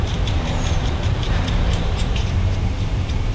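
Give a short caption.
Handling noise of small plastic parts and wiring.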